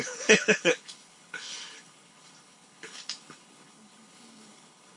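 A man's voice for about a second, then a quiet stretch with a short hiss and a few faint clicks.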